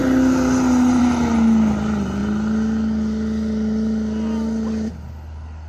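Diesel pickup truck engine running hard at high revs while pulling the sled, its pitch sagging slightly as the load builds. The engine sound drops away sharply near the end.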